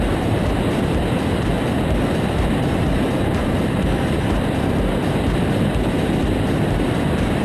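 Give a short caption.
Steady rush of wind buffeting a wing-mounted camera on an Aeroprakt A22 Foxbat in cruise flight, with the drone of its engine and propeller underneath and a regular low throbbing.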